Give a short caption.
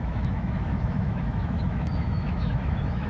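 Low rumble of an approaching HBU-20 diesel locomotive still some way off.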